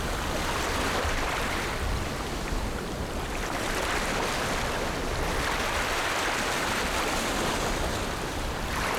大菓葉漁港, Xiyu Township - Small beach
Small beach, Sound of the waves
Zoom H6+Rode NT4
Penghu County, Xiyu Township, 22 October 2014, 15:12